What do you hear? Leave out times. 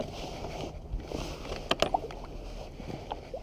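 Water sloshing and lapping against a kayak hull while someone leans over the side and reaches into the river, with small splashes and drips.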